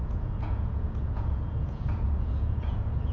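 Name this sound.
ambient rumble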